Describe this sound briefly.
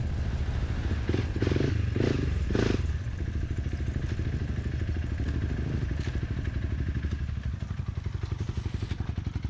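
Dirt bike engine heard onboard, running under load over a rough track.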